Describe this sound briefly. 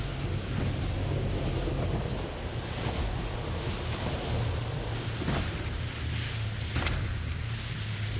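Yamaha V Max SHO 115 outboard running steadily at speed, the boat planing, with wind buffeting the microphone and water rushing past the hull.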